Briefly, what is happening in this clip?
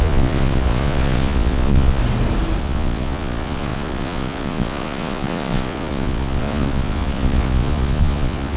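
Sea washing around the pier, with wind buffeting the microphone.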